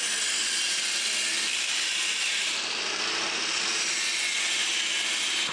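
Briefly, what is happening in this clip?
Electric angle grinder grinding the rubber of an old car tyre.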